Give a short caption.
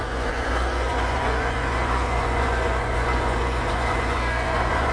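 Mahindra eMax compact tractor's diesel engine running steadily.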